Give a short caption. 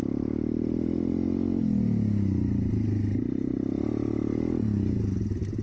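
Pit bike's small single-cylinder four-stroke engine running under way, its revs rising and falling over and over as the throttle is worked.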